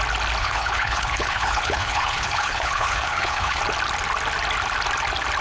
Berlin Buch - Zick-Zack-Graben, ditch drins into water pipe
Water from ditch drains into canal pipe, which ensures eco-connectivity between habitats. Distant drone of the nearby Autobahn
The Moorlinse pond is drained by the zigzag ditch (Zick-Zack-Graben) after snowmelt or heavy rainfall to such an extent that the road next to it is no longer flooded. In 2009, a sill was completed at the beginning of the ditch so that, on the other hand, complete drainage of the Moorlinse can no longer occur. The ditch itself, as part of the former Rieselfelder drainage system, first runs off the Moorlinse to the southwest and, after its namesake zigzag course, flows into the "Graben 1 Buch", which in turn flows into the Lietzengraben.
(Sony PCM D50)
Deutschland, 23 January 2022